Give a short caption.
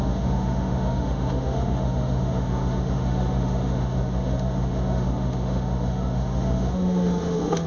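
Jet airliner's engines and air system heard inside the cabin.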